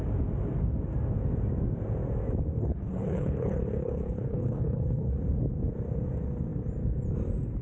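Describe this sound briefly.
Steady low rumble of wind and road noise, heard through a camera mounted on a road bike climbing at about 16 km/h: air buffeting the microphone and tyres rolling on asphalt.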